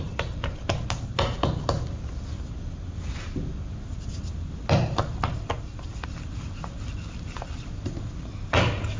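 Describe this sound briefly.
Wooden rolling pin rolling out dough on a marble countertop: scattered sharp knocks and clacks of the pin against the stone, a few of them loud, with soft rubbing of hands on floured dough between them.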